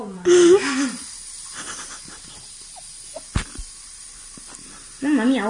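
Aerosol can of shaving foam spraying foam into a plastic bowl, a steady hiss that runs for several seconds. A short vocal sound comes near the start, a single sharp click falls in the middle, and speech starts near the end.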